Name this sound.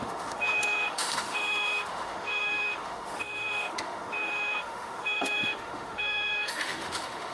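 level crossing alarm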